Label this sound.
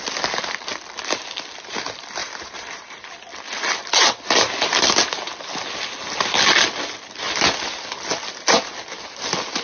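plastic bag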